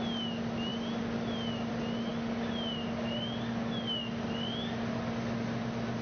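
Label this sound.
fire engine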